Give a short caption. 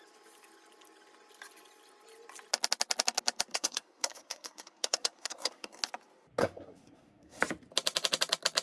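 Kitchen knife chopping on a wooden cutting board, slicing onion and cutting potato and zucchini into cubes.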